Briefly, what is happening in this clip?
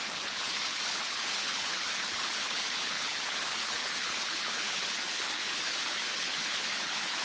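Water rushing steadily through a field drainage ditch, a culvert pipe running at full capacity after a beaver-dam clog has been pulled from it.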